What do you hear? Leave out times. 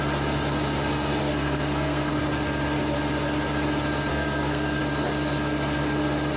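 Foley Belsaw circular sawmill running.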